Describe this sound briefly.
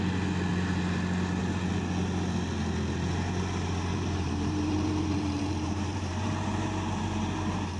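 Sonalika DI-50 tractor's diesel engine running steadily in the field.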